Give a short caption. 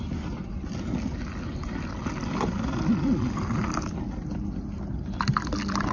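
Hot water poured from a camp-stove pot into steel canteen cups of cocoa powder, splashing as each cup fills, in separate pours from cup to cup.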